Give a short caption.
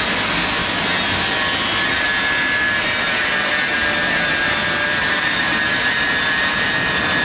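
Clear plastic shrink film crinkling and rustling as it is pulled by hand over the rollers of a shrink wrapping machine, over a steady loud mechanical hiss with a few faint steady tones.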